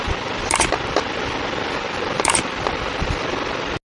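Knife blade slicing through a block of kinetic sand: faint gritty crunches over a steady hiss, with two loud sharp clicks, about a second in and two and a half seconds in. The sound cuts out suddenly near the end.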